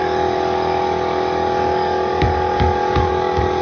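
Small plug-in portable air compressor running steadily with a constant motor hum while it inflates a flat car tyre. A few dull knocks come in the second half.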